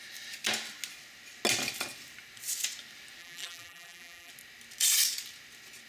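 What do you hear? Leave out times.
Knife blade cutting into pine: a run of scraping, clicking whittling strokes.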